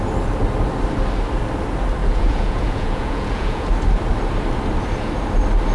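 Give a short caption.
Road and engine noise inside a moving car's cabin at highway speed: a steady low rumble with a faint constant hum.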